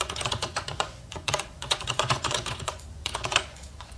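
Typing on a computer keyboard: a quick run of keystrokes that stops shortly before the end.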